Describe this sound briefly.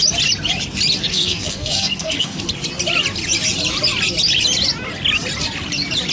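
A large flock of budgerigars chattering and chirping together, many short, high calls overlapping without a break.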